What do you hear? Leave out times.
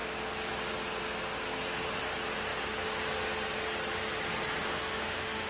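Heavy demolition machinery running steadily: a constant mechanical hum with a fixed whine and no crashes or impacts.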